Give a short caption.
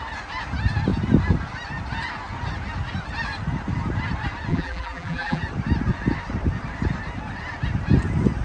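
A large flock of geese calling continuously overhead, a dense chorus of many overlapping honks.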